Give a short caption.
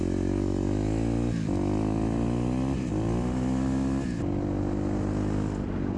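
Dirt bike engine running under way on a dirt track, its revs rising and falling repeatedly as the rider opens and closes the throttle and shifts. A steady hiss sits over it.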